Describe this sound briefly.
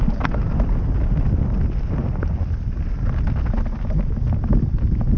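Mountain bike riding fast down a rocky gravel trail: a heavy wind rumble on the helmet-mounted microphone.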